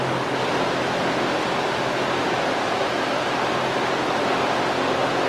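Small cooling fan on top of a NEJE diode laser module running steadily through the laser's cool-off, a steady even hiss with a faint low hum.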